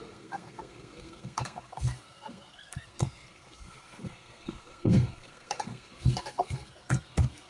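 Computer mouse clicks and keyboard keystrokes: scattered, irregular clicks and taps, with a few louder knocks around the middle.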